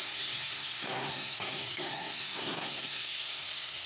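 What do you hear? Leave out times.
Chopped onion, tomato and ground spices sizzling in oil in a non-stick kadai while a spatula stirs them: a steady frying hiss with a few scraping strokes of the spatula against the pan.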